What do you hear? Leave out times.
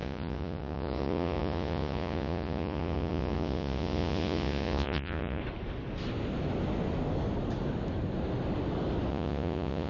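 Ocean surf surging over a rock ledge, with wind buffeting the microphone.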